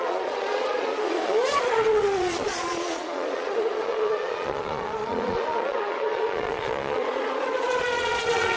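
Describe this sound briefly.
1992 Formula One race cars' engines at high revs passing on the circuit, several in quick succession early on, their pitch rising and falling as they go by and shift gear.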